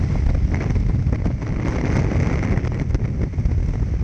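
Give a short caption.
Freefall wind rushing over the camera's microphone: a loud, continuous rush of noise that swells and dips as the camera flyer moves through the air.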